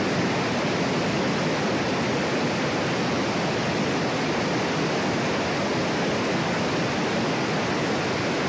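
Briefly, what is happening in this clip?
Angle grinder with a 9-inch disc cutting through a house brick, heard through a webcam microphone as a steady, unchanging hiss-like rush with no clear whine.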